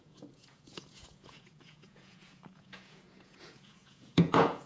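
Light taps and handling noise over a faint steady low hum, then a sharp double knock near the end as a glue bottle and an aerosol can are set down on a hard surface.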